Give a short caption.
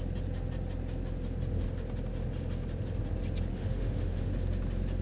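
Motorhome's engine and road noise heard inside the cab while driving.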